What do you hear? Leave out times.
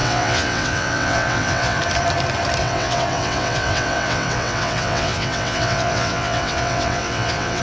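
Model electric locomotive of the ZSSK class 381 pulling passenger coaches along the layout's track: a steady running noise full of small wheel clicks over the rails, with a faint steady high whine.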